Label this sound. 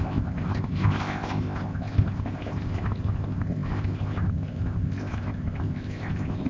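water lapping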